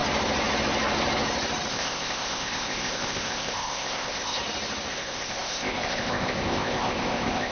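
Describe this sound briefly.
Sawmill band saw running and its blade cutting lengthwise through a dry, long-felled log. It makes a loud, continuous grinding hiss that grows brighter and harsher for stretches as the blade bites into the wood.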